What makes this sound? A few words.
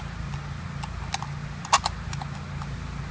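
magazine spring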